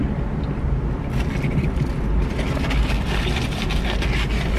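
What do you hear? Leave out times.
A person chewing a mouthful of stuffed quesadilla taco.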